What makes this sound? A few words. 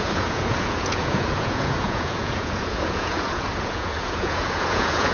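sea waves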